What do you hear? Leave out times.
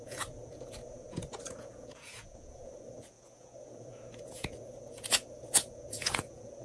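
Hands squeezing, stretching and folding glossy slime, giving irregular sticky crackles and pops.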